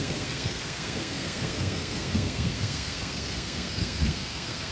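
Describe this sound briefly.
Thunderstorm.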